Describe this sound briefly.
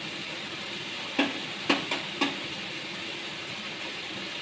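Nimki dough pieces frying in hot oil in an aluminium kadai with a steady sizzle.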